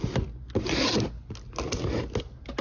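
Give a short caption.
Packing tape on a cardboard shipping case being slit and torn open, with scraping and rustling of the cardboard flaps.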